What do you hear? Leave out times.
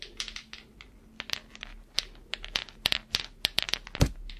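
Fingernails tapping and scratching on a cluster of hanging speckled Easter egg ornaments, making quick irregular clicks.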